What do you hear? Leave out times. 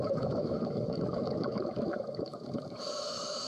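Scuba regulator breathing underwater: a short hiss on each inhale.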